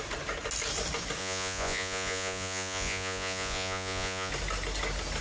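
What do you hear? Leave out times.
Automatic round-jar labeling machine with turntable running: motors humming under a thin, steady high whine, with many small clicks and rattles as the glass jars move along the turntable and conveyor.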